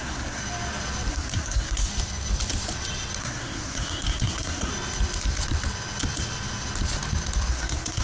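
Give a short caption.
Typing on a computer keyboard: irregular runs of key clicks broken by short pauses, over a faint steady background hum.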